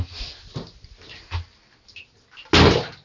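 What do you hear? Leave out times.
Irregular knocks and thuds around a water-filled tub with floating cork toy boats, two of them loud.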